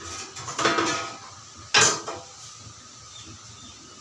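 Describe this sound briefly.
Metal kitchen vessels and utensils being handled and set down on a counter.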